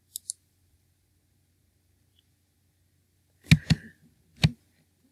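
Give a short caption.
Computer mouse clicks in a quiet room.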